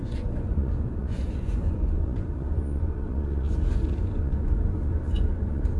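Low, steady rumble of a car rolling slowly, engine and road noise heard from inside the cabin, with a few faint clicks.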